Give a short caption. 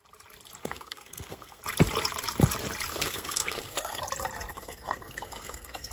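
A plastic water bottle being filled by dunking it in a water trough: water splashing and gurgling as the bottle fills.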